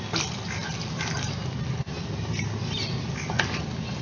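Water sizzling and bubbling in a hot earthenware pot of vegetable masala just after it was poured in, with a few light knocks of a wooden spatula stirring near the end.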